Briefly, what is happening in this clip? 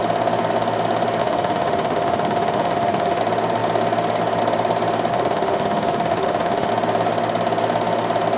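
Film projector running: a steady mechanical whir and clatter from the film-advance mechanism, with a constant mid-pitched hum that does not change.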